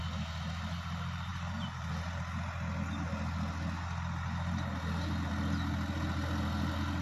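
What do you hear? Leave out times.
Sonalika DI-50 RX tractor's diesel engine running steadily under load while it pulls a rotary tiller through dry soil.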